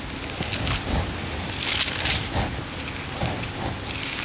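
Paper rustling as Bible pages are turned at a pulpit microphone: irregular crackling swishes, the loudest about two seconds in and more near the end.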